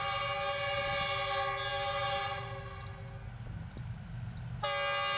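Horn of an approaching GEU40 diesel-electric locomotive: one long blast that fades out a little past halfway, then a second long blast starting about four and a half seconds in, over a low rumble from the train.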